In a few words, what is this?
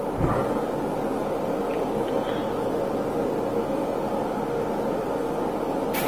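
room tone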